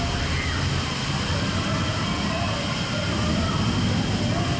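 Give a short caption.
Steady rush of water pouring from a waterfall into a water-park lazy river, with faint voices of other riders in the background.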